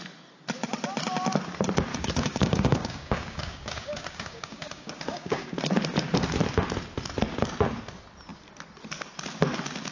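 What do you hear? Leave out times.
Paintball markers firing in rapid strings of shots during a game, with voices calling out between them.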